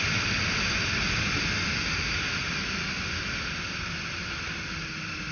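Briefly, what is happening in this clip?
Motorcycle engine running under way, with a steady rush of wind and road noise.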